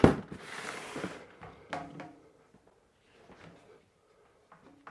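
Hard plastic carrying case of a Parkside cordless reciprocating saw being shut and moved on a steel workbench: two sharp clacks of the lid, then about a second of plastic scraping over the metal, and a single knock about two seconds in.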